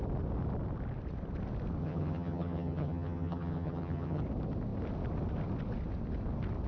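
Airflow in paraglider flight rushing over the camera microphone: a loud, steady wind rumble with scattered small crackles.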